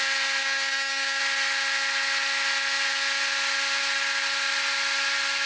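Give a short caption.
Home-made belt drive running at high speed: a 120 V DC motor spins an old VCR head drum up through pulleys, giving a steady whine of several tones over an airy hiss.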